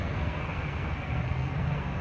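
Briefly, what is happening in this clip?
Steady rumble of aircraft engines running at low power on the apron, with no single event standing out.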